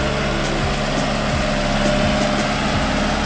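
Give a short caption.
Kubota L5018 tractor's four-cylinder diesel engine running steadily under load, pulling a rotary tiller through mud.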